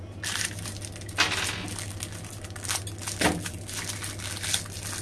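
Thin plastic packet crinkling and rustling as a small toy whistle is pulled out of its bag by hand, in irregular bursts with a couple of louder crackles, over a steady low hum.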